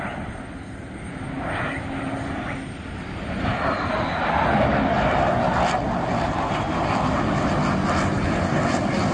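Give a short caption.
Jet noise from a McDonnell Douglas F-15C Eagle's twin Pratt & Whitney F100 turbofans as it flies past.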